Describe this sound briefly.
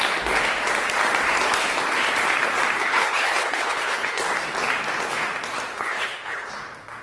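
Audience applauding.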